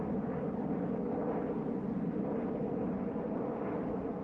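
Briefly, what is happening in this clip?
Class 207 'Thumper' diesel-electric multiple unit's English Electric diesel engine running with a steady drone.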